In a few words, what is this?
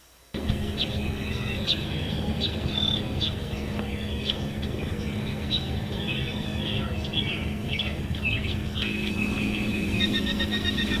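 wild turkey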